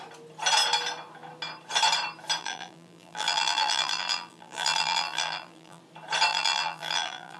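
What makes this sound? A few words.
weight plates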